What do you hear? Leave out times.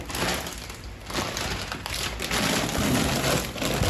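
Plastic food packaging crinkling, with short knocks and clicks, as frozen items are handled and rearranged inside a small refrigerator's freezer compartment.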